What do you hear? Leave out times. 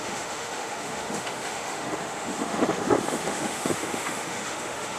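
Steady background noise aboard a small fishing boat, the boat's engine running with wind and sea behind it.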